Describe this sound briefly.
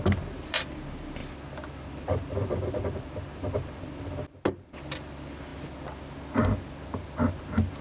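Metal tools and a thin gold wire being handled at a drawplate and a wooden workbench: scattered sharp clicks and knocks.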